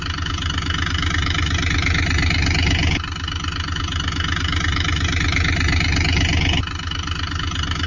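Engine running with a fast knocking idle, growing louder over about three and a half seconds, then cutting off abruptly and starting again, twice.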